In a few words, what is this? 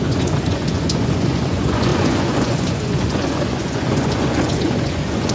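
rain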